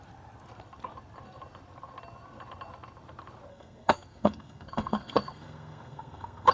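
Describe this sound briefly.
Scattered sharp metallic clinks and knocks as a motorcycle magneto flywheel rotor is handled and seated onto the crankshaft against the stator.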